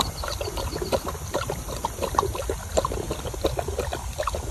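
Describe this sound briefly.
A Weimaraner drinking from a running drinking fountain: quick wet laps and gulps at the stream over the steady splash of water into the steel basin.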